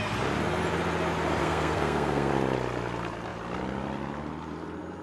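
Dump truck engine revving as the truck pulls away. Its pitch rises, then drops and the sound fades after about three seconds as it drives off.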